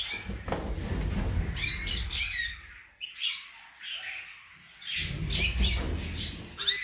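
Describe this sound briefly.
Caged songbirds, European goldfinches and canaries, chirping and twittering in short, quick phrases that repeat throughout.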